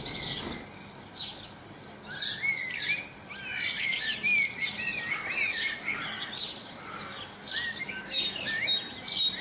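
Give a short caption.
Small garden songbirds chirping and twittering faintly: a steady scatter of short, high chirps.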